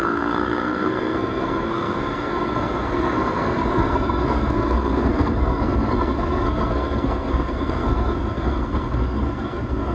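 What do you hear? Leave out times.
Motorcycle engine while riding, with road and wind noise.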